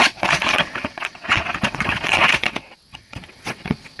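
A VHS cassette and its plastic clamshell case being handled: a quick run of plastic clicks, taps and rattles over about three seconds, then only a few faint ticks.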